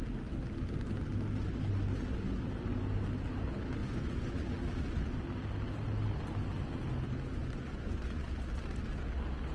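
Steady low rumble of city traffic on wet streets, with an engine drone that swells for several seconds and then eases, over a light hiss.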